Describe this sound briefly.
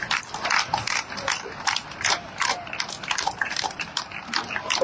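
Spectators clapping.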